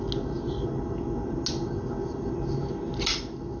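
Three short metallic clicks from folding pocketknives being handled, a faint one first and the loudest near the end, over a steady low room hum.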